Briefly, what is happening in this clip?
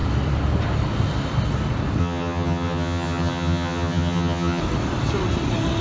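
Busy city street ambience: steady traffic noise and the chatter of passing pedestrians.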